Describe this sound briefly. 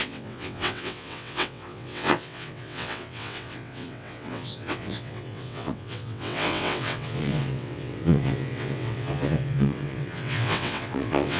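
Plastic food packets rustling and crinkling, with light knocks and thuds as packets and cardboard milk cartons are set and slid onto a cupboard shelf.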